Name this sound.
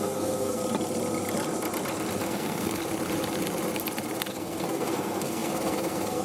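drill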